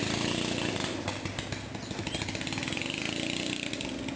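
A small engine running steadily, a continuous buzz of rapid pulses.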